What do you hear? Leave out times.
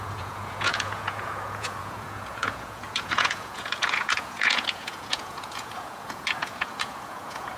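Irregular light clicks and clinks, like utensils and dishes being handled at a meal, over a faint steady background.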